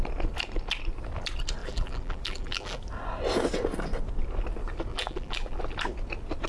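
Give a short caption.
Close-miked chewing and mouth sounds of someone eating from a bowl of spicy soup with chopsticks.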